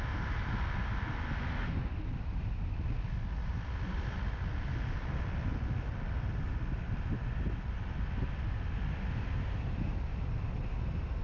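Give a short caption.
Steady, heavy wind rumble on an action camera's microphone mounted outside a moving Chevrolet Tavera, over the car's engine and tyre noise on a wet road.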